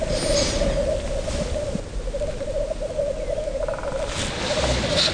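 Black grouse lek: the continuous bubbling, dove-like rookooing of displaying black grouse males, with a short sharp sound about five seconds in and a brief call near the end.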